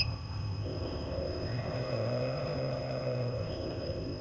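Click of the power button on a CD-R King RS 1000VA sine-wave inverter and a short high beep as it switches on. Then an engine-like hum rises, holds for about two seconds and fades away.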